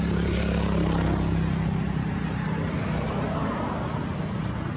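Steady engine hum of a motor vehicle with a low drone that fades about halfway through.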